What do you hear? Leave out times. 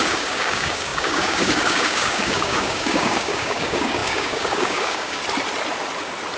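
Shallow rocky stream running.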